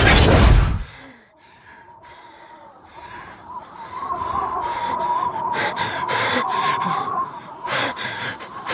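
A loud rushing sound cuts off about half a second in. After a moment of near silence, a steady high whine comes in with uneven sputtering pulses, the sound of a racing plane's engine faltering as its reduction gearbox fails.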